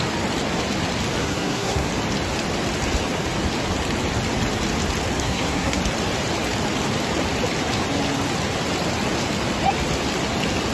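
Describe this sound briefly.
Steady outdoor water hiss around a steaming hot-spring pool.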